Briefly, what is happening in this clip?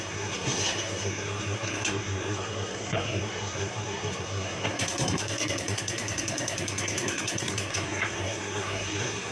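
Kitchen work at a stove: metal pots and utensils knocking and clinking.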